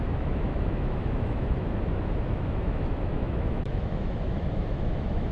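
Steady rushing roar of Niagara Falls under heavy wind rumble on the microphone. About three and a half seconds in there is a click, and the noise turns duller and continues.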